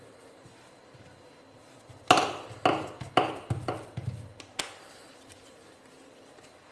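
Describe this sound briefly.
Hands kneading and shaping a soft ball of yeasted dough, pressing and patting it on a marble rolling board.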